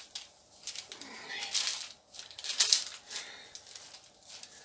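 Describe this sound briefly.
Dough kneaded by gloved hands on a paper-covered work surface, the paper crinkling and rustling in irregular bursts with each push and fold.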